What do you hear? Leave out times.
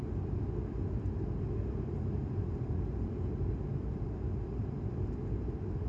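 Loud, steady engine rumble of a jet airliner in flight, heard inside the cabin by a window seat, deep and unchanging.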